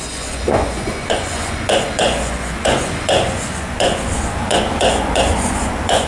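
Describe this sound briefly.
Letters being written by hand on a classroom board: an irregular run of short, sharp taps and clicks as each stroke lands, with a faint low hum underneath.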